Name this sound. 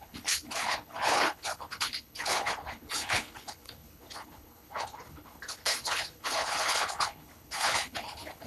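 plastic bag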